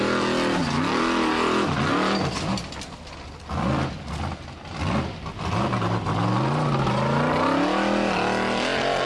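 Formula Offroad unlimited-class buggy's engine revving hard as it climbs a steep gravel bank, its pitch rising and falling again and again as the throttle is worked, easing off briefly twice in the first half.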